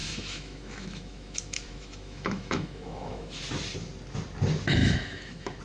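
Rustling and scattered clicks of a circuit board and multimeter test leads being handled on a workbench, with one loud knock about five seconds in.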